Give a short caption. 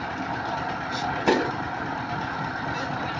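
Single-cylinder diesel engine running steadily, driving a concrete hollow block machine.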